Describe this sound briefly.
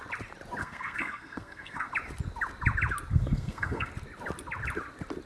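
Birds chirping in repeated quick clusters of short falling notes, with a few soft thuds of a horse's hooves on loose dirt as it trots.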